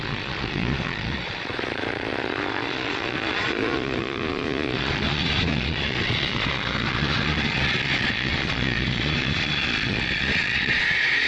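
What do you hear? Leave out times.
The four turbofan engines of a BAe Avro RJ85 running at low taxi power: a steady high whine over a low rumble.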